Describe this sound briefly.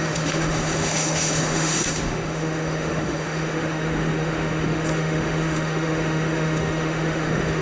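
Steady low mechanical hum.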